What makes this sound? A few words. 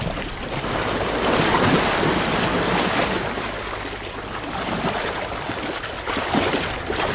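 water splashing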